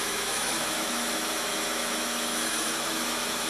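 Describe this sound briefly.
Meltybrain spinning combat robot whirring steadily as it spins in place on its brushless-motor-driven wheels, a steady motor whine over a hiss.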